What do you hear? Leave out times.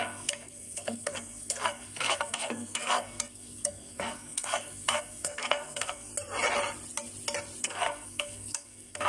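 Chopped garlic sizzling in hot oil in a frying pan while a metal spoon stirs it, scraping against the pan in repeated short strokes.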